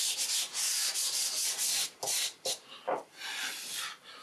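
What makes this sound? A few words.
pastel on paper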